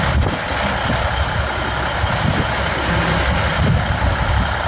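1991 International 8200 tractor's Cummins NTC six-cylinder diesel idling steadily, with one brief low thump about half a second in.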